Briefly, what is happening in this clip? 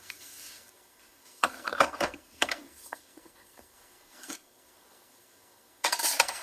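Metal knocks and clatters as the portafilter is tamped and handled.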